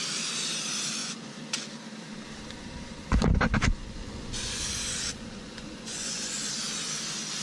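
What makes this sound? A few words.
spray can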